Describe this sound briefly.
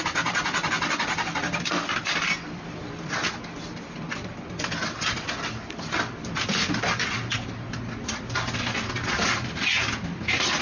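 Hard plastic PPR pipe and hand tools knocking and clinking as they are handled and set down: a string of sharp, irregular clicks and clacks.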